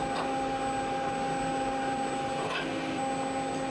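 Machine vise on a CNC mill being cranked by hand to clamp a steel ring: a few light metallic clicks from the vise handle and screw, about three in all, the first at the very start and one near three seconds in, over a steady electrical hum.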